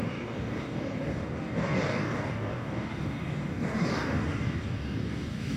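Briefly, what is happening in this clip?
Double-stack intermodal freight train rolling past: a steady rumble from the container well cars.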